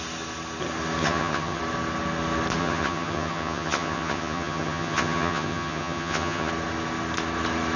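An IGBT inverter TIG welder, switched on and idling, hums steadily with a few fixed tones. A faint sharp tick comes about every second and a bit. A burst of arc noise from the torch cuts off right at the start.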